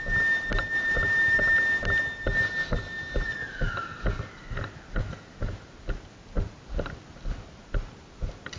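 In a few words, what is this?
footsteps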